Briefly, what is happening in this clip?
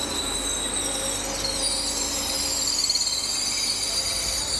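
A BGC (bimode AGC) regional train passing close, with high wavering wheel squeal over the running noise.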